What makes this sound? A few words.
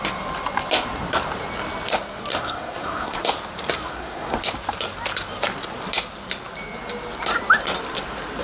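donkey hooves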